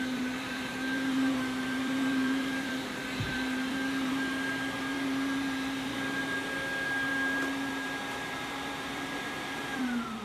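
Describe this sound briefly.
Quantum X upright water-filtration vacuum cleaner: a few clicks.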